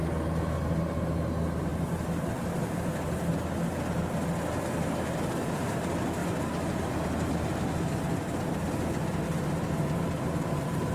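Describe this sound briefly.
Kubota DC93 combine harvester's engine running steadily at working speed as the machine cuts and threshes flattened rice.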